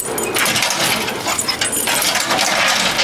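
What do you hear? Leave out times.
Red-nose pit bull whining excitedly while leaping at and chasing a springpole lure, with repeated metallic jingling and rattling throughout.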